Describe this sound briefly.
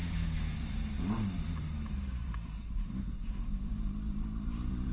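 Motorcycle engine running while riding, heard from the bike itself; its pitch falls and rises again several times as the engine speed drops and picks up between gear changes.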